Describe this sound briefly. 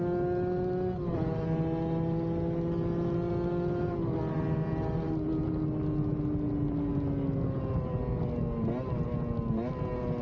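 Kawasaki Ninja RR 150's ported two-stroke single-cylinder engine revving hard under acceleration.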